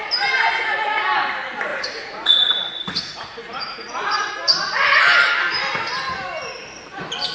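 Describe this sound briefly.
Basketball dribbled on a hardwood court during a game, with players' shoes and voices calling out in a large echoing sports hall.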